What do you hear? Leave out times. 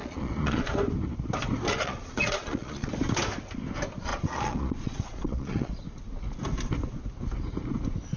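Handling noise from climbing an aluminium ladder.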